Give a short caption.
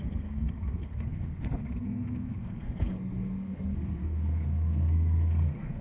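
Double-decker tour bus's engine running as it drives through traffic, its note stepping up and down with the gears over a heavy low road rumble, with a couple of sharp knocks from the ride.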